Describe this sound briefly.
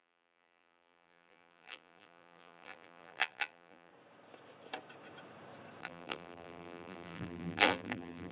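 Bolts on an aluminum A-arm guard being tightened with a ratchet wrench.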